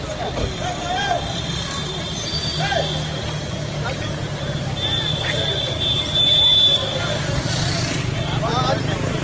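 Open-air street sound: scattered voices of people talking and calling out across the road over a steady low rumble. A thin high steady tone lasts about two seconds a little past the middle.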